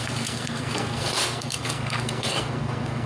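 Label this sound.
clicks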